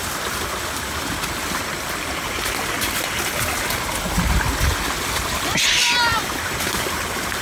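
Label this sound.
goat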